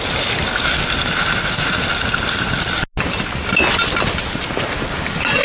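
Popcorn kernels heating in melted butter in a small pot over a campfire, sizzling steadily, with a few light clicks and taps in the second half. This is the stage just before the kernels start popping.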